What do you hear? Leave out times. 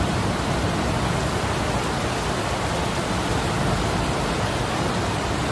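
Heavy rain pouring steadily onto a hard surface, a dense even hiss.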